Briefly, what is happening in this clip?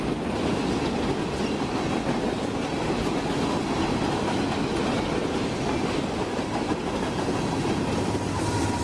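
Empty coal hopper cars of a freight train rolling past close by: a steady rumble of steel wheels on rail with clickety-clack over the rail joints.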